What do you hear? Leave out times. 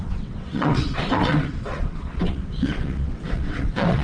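Hands working metal parts at the shaft and bearing housing of a D18 American pumping unit's gearbox: scattered knocks, clinks and scrapes.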